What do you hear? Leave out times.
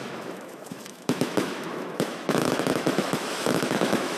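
Fireworks display: sharp bangs of shells bursting.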